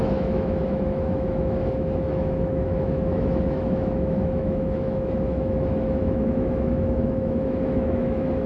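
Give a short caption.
A single steady pure tone of a meditation 'frequency' track, held unchanged over a low, even rumbling noise.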